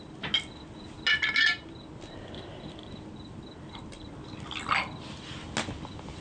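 A few sharp clinks and knocks, the loudest a short metallic-sounding rattle about a second in, over a faint, evenly pulsing high chirping.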